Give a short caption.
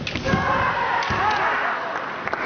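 Kendo bout with fencers' shouted kiai and sharp knocks of bamboo shinai strikes and stamping on the wooden floor.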